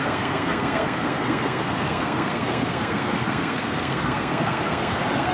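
Steady rush of creek water flowing over a small cascade.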